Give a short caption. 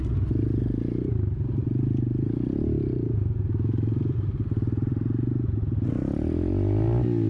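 Apollo 125cc pit bike's single-cylinder engine running while ridden, its revs rising and falling with the throttle.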